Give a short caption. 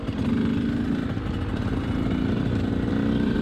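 On-board sound of a KTM SX 125 two-stroke single-cylinder motocross engine.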